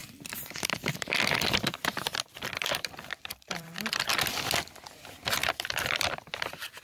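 Plastic bag of dry dog kibble being opened and handled, its plastic crinkling and crackling in a run of irregular rustles. The loudest crinkling comes about one and a half seconds in.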